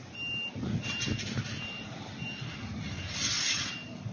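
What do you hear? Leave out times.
Coach reversing alarm beeping steadily at one fixed pitch over the low running of the coach's diesel engine.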